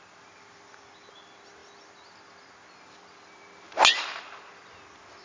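A golf driver striking the ball off the tee: one sharp, loud crack near the end, with a brief ring after it.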